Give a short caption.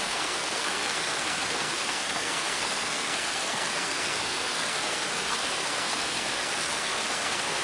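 Mountain stream water falling and splashing over rocks into a pool, a steady rush with no breaks.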